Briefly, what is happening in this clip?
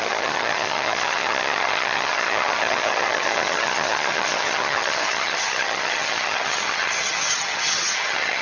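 Freight train's covered grain hopper cars rolling past: a steady rolling noise of steel wheels on rail, with a few brief high-pitched wheel squeals.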